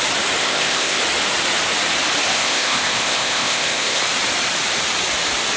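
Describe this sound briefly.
Rushing water from a river or waterfall.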